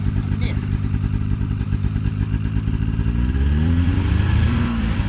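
Ski-Doo GTX snowmobile engine idling with a fast, even pulse, then revving up about three seconds in and easing off again as the sled starts to move off through the snow.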